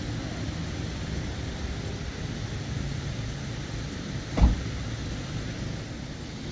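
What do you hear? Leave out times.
Steady low rumble of a running vehicle.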